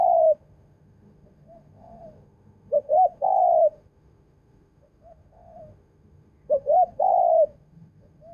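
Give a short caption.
Spotted dove cooing.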